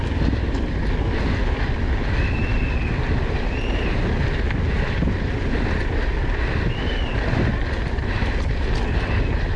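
Wind buffeting the microphone of a downhill mountain bike ridden at speed, a steady low rushing noise, with a few short, faint high-pitched squeaks.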